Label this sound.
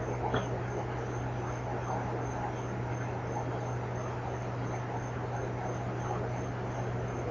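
cricket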